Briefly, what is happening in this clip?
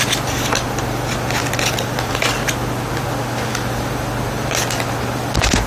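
A deck of playing cards being handled in a cut flourish: scattered clicks and snaps of cards and packets striking and sliding against each other.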